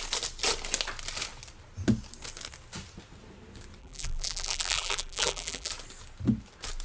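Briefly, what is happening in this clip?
Foil-wrapped trading card packs crinkling as they are handled and shuffled, in two long stretches.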